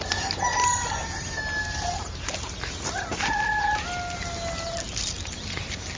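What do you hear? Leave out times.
A cat crunching dry kibble, heard as scattered sharp clicks.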